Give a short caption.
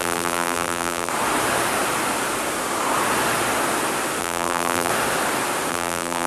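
Rowing machine's air flywheel whooshing in a steady rhythm.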